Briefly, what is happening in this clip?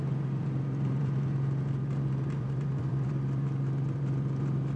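Light helicopter's engine and rotors running steadily, heard from inside the cockpit: a constant low hum with steady overtones that holds its pitch throughout.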